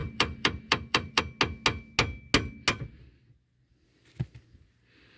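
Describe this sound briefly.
Hammer blows on the steel of a car's front suspension, driven to shake loose a seized lower ball joint. A couple of single knocks.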